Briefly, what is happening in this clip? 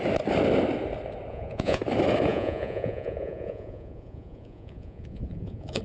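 Shotguns firing on a driven pheasant shoot.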